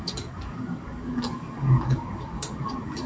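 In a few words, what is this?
clicks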